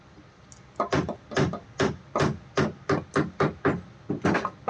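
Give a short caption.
Marker pen drawn across a bare wooden sofa armrest.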